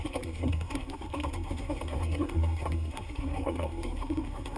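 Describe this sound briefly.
Fishing boat's engine running steadily with a low drone, under a constant rush and splash of sea water against the hull.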